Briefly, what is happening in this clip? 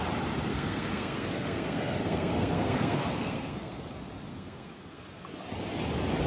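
Small sea waves breaking and washing up a sandy beach.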